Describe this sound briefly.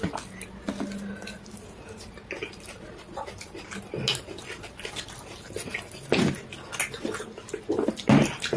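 Eating sounds from two people eating pav bhaji by hand: chewing and lip smacking, with fingers tearing soft pav buns and scooping gravy, in scattered short clicks and wet bursts.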